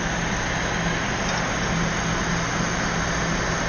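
Steady hum and hiss of a fan-like background noise, with two faint clicks about one and a half seconds in.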